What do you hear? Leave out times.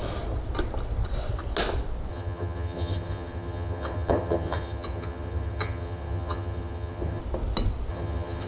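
Scraping, rubbing and light clicking of a plastic LED garage light being handled and screwed into a socket adapter on a garage door opener.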